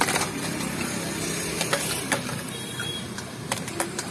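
Mojito poured from a stainless steel cocktail shaker into a row of plastic cups, with several sharp clicks of ice and the shaker's rim knocking against the cups, over a steady low background rumble.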